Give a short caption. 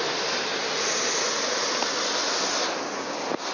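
2014 Kawasaki Z800e's inline-four engine running steadily through its silencer with the dB-killer baffle removed, under a loud steady rushing hiss.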